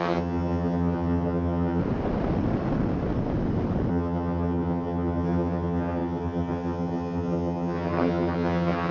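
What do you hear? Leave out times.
Wind rushing over the microphone of a moving motorcycle, with the Kawasaki Z1000's inline-four engine and road noise underneath.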